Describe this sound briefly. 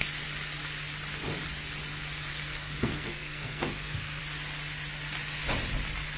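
T-bone steaks sizzling steadily in a ridged grill pan on a gas stove, over a steady low hum. A few short knocks come and go.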